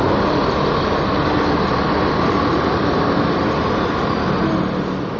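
Mercedes-Benz OH 1626 coach's diesel engine running steadily as the bus pulls away, over a steady traffic rumble.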